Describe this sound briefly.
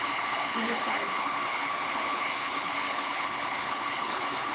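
Handheld hair dryer running steadily, a rush of blown air with a steady whine from its fan motor.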